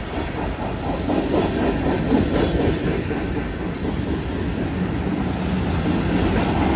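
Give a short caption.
Freight train cars (tank cars, covered hoppers and boxcars) rolling past at close range: a continuous rumble and rapid clatter of steel wheels on the rails, swelling and easing in loudness as the cars go by.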